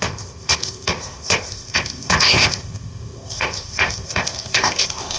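Knife cutting through a chilled tapioca cake topped with grated coconut, the blade scraping and tapping against the bottom of the glass dish with each stroke. The strokes come as a run of short, sharp scrapes about two a second, with one longer, louder scrape near the middle.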